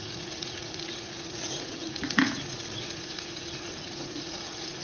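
Mung dal simmering in a kadai, the watery dal bubbling and sizzling steadily in the oil, with a faint steady hum underneath. A brief knock about two seconds in.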